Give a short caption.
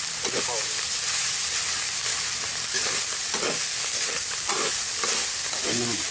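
Minced cobra meat sizzling in oil in a large wok, with a metal spatula repeatedly scraping and knocking against the wok as it is stir-fried.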